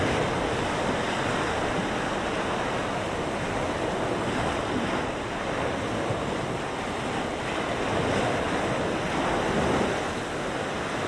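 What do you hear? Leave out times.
Mediterranean surf.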